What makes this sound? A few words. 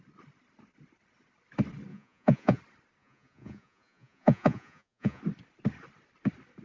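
knocking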